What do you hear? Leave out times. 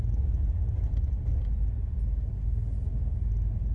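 Passenger train running, heard from inside the carriage: a loud, steady low rumble with a few faint ticks.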